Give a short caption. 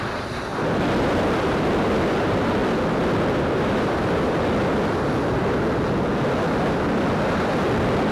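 Motorboat under way on flat water: steady wind buffeting the action camera's microphone over the rush of water along the hull and the boat's engine.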